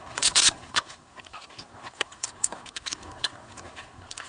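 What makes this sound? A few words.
hand tools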